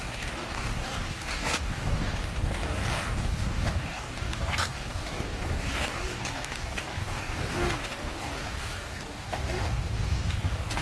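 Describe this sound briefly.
Water splashing again and again as a child swims, with wind rumbling on the microphone in low gusts through much of it.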